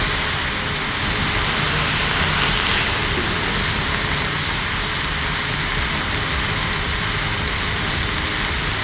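Beef burger patties sizzling in oil on a hot grill plate: a steady hiss and crackle.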